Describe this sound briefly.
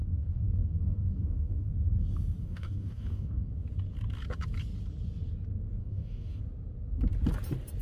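Car cabin sound while driving slowly: a steady low rumble from the engine and tyres, broken by scattered clicks and knocks.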